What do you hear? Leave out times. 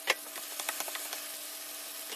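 Chicken and chopped vegetables sizzling in a frying pan, stirred with a wooden spatula that scrapes and knocks against the pan.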